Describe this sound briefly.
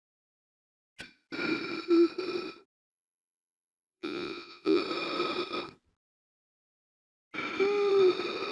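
A person gasping for air.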